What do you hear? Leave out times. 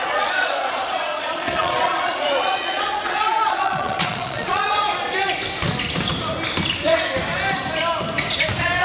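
Basketball game in a gym: a basketball dribbling and bouncing on the hardwood court amid many overlapping voices of players and spectators, echoing in the large hall.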